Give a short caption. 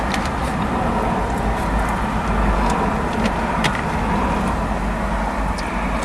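Steady road and engine noise heard inside a moving car's cabin.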